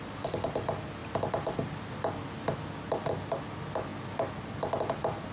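Long fingernails tapping on a marble tabletop: sharp little clicks, mostly in quick runs of three or four, drummed again and again.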